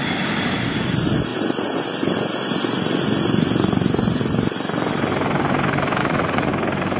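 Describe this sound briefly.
Helicopter turbine engines and rotors running, a steady whine over rotor noise. The sound changes abruptly several times as different shots are cut together.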